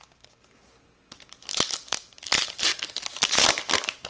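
A foil wrapper on a baseball card pack being torn open and crinkled by hand. A quick run of crackling starts about one and a half seconds in.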